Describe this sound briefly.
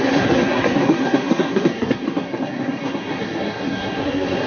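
Freight cars of a manifest train rolling past close by.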